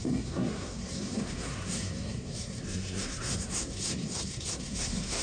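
Pencil scratching on drawing paper as construction lines are drawn: a run of short, quick strokes, several a second, starting about one and a half seconds in.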